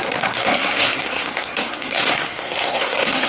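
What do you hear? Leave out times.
Batter-coated bread pakoras deep-frying in a kadai of hot oil: a steady sizzle and crackle, with sharp clinks and scrapes of a metal spoon turning them in the pan.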